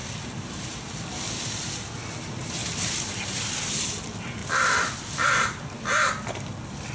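Crow cawing three times in quick succession, short harsh calls about two-thirds of a second apart.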